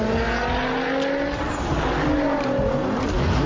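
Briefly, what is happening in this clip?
Nissan Z's twin-turbo V6 revving hard, its pitch climbing and dropping again and again, with tyres squealing under wheelspin.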